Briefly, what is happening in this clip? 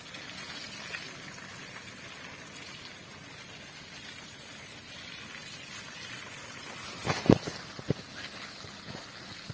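Water from a garden hose spraying and splashing onto an elephant's leg as it is scrubbed, a steady hiss.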